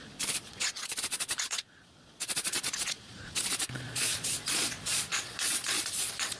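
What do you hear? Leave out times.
Aerosol spray-paint can being shaken in repeated bursts, its mixing ball rattling quickly inside, with short sprays of paint between shakes.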